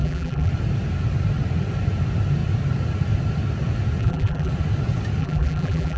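Steady low rumble of a moving car, heard from inside its cabin.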